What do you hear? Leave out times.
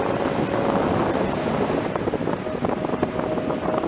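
Strong wind buffeting the microphone over the steady wash of breaking surf.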